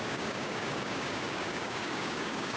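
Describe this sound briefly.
A fast river running over rapids: a loud, steady rush of white water with no let-up.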